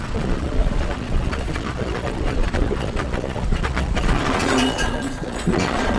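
Cable-hauled rail carriage of a canal inclined plane rolling slowly along its steel rails with a boat aboard: a low rumble with many small clicks and creaks from the wheels and frame.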